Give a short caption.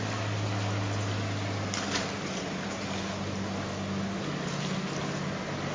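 Motorboat engine running steadily.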